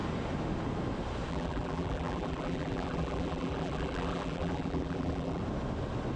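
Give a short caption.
Road noise of a car driving at steady speed: an even rumble of tyres and wind that holds constant, heaviest in the low end, with no distinct events.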